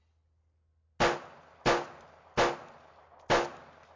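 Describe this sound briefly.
Heckler & Koch USP .45 pistol.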